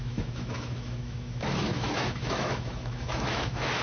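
Rugs being dragged and shifted against each other and the floor: several rustling, scraping swishes from about halfway through, over a steady low hum.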